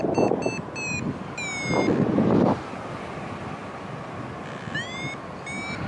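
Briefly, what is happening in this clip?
Paragliding variometer beeping in runs of rapid beeps at a steady high pitch, each run opening with a rising chirp, the tone a vario gives while the glider is climbing in lift. Wind rushes on the microphone throughout.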